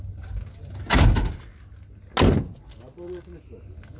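Two heavy thumps about a second apart, the louder first, as someone climbs out of a truck cab: the metal cab door being swung and shut.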